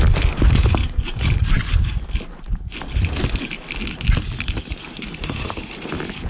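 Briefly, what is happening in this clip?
Irregular clicks, rustling and knocks of fishing tackle being handled aboard a kayak.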